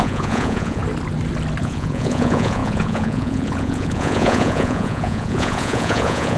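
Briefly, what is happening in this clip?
Water noise that swells and fades several times over a steady low hum.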